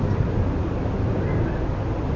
A field recording from the center of Nancy Holt's sculpture 'Rock Rings' situated on the south end of the campus of Western Washington University.
(Unfortunately, due to shadowing on G-Maps' satellite view the sculpture is not visible)
The sculpture is composed of two concentric walls made of rock and mortar, roofless with round 'windows' to the outside.
The simplicity and lack of symbols or overt meaning cause 'Rock Rings' to suggest a ruined dwelling or temple.
Like many other works of earth art, when 'Rock Rings' was originally creates it was situated in a relatively secluded area. As campus has grown, and the area has become more busy, anthropogenic noise has come to dominate the soundscape.
Situated very close to 'Rock Rings' is another notable work of Land Art Robert Morris' 'Steamwork for Western Washington University'.
More information about Rock Rings:
WA, USA